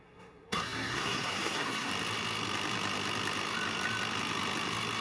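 Kenwood 500 W Quad-Blade electric chopper switching on suddenly under a second in and running steadily at full speed, blending yogurt and gram flour.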